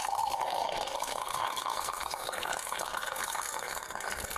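Coffee pouring in a steady stream into a porcelain cup, a continuous liquid splashing that starts abruptly.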